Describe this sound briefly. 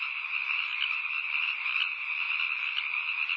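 Night ambience of a dense, unbroken chorus of frogs calling, a steady high trilling with no pauses.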